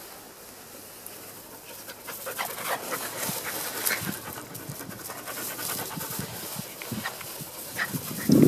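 Small dog panting quickly and audibly after running, starting about two seconds in and going on in quick rhythmic breaths. A short low thump comes near the end and is the loudest moment.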